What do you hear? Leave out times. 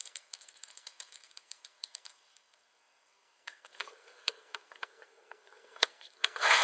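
Mechanical clicking and rattling from a repeating crossbow-style slingshot rifle being handled and worked.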